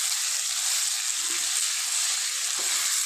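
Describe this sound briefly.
Chicken and potato pieces sizzling as they fry in oil in a metal pot, stirred with a metal spoon.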